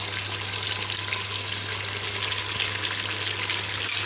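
Chicken curry sizzling and simmering in an open pressure cooker on a gas stove: a steady hiss over a constant low hum, with one brief click near the end.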